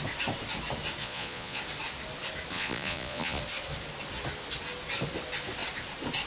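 Staffordshire Bull Terrier puppy playing rough with its mother: an irregular run of quick scuffs and small clicks as it scampers and nips at her, with dog breathing underneath.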